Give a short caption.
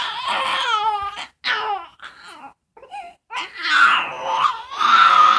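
Infant crying: repeated high-pitched cries broken by short breaths.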